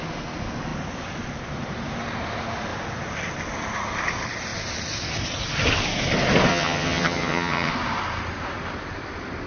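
Street traffic at an intersection: a city bus and cars drive past, and one passing car grows loud a little past the middle before fading.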